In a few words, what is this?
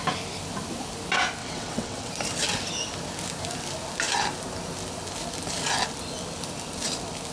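frying rice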